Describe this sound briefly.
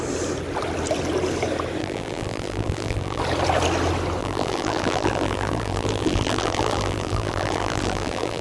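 Small creek running over stones, a steady wash of water, with irregular rustling and handling noise from a handheld camera being moved about.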